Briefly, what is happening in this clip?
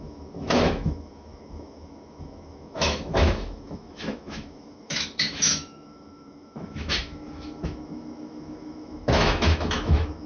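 A series of sharp, irregularly spaced knocks and clanks of a sheet-metal electrical panel cover being handled and taken off.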